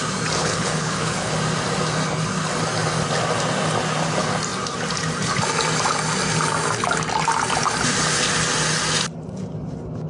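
Sink faucet running, its water splashing onto a wet cat's fur as a steady rush. The flow stops about nine seconds in.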